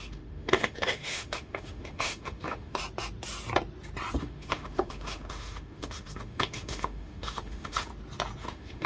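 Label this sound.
scissors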